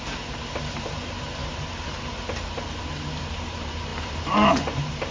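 Fillet knife cutting along an amberjack's backbone, giving a few faint clicks and scrapes, over a steady low hum. A brief wavering, voice-like sound about four seconds in is the loudest thing.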